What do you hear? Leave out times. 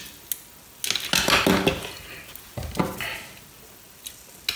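Scattered light clicks and taps of small hand tools working on wire ends and a circuit board's screw terminals.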